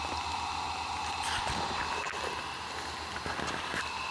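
Steady background hiss with a faint high steady tone, broken by a few light scattered ticks.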